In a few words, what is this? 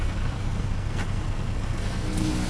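engine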